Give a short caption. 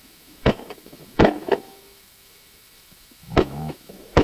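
A shotgun fired repeatedly at ducks flying overhead.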